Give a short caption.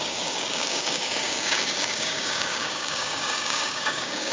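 Handheld 'Golden Spark' sparkler burning.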